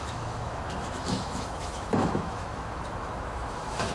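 A steel try square and pencil handled against a board on a wooden workbench: one sharp knock about two seconds in and a lighter tap near the end, over steady background noise.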